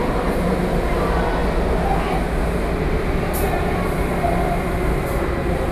Minquan West Road Station, Taipei City - in the MRT stations